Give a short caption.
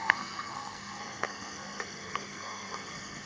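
Steady insect drone, with a handful of short sharp clicks scattered through it and a faint steady low hum underneath.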